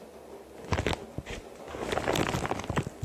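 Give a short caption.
Girbau commercial front-load washer on a hot wash: wet laundry tumbling and splashing in the water-filled drum.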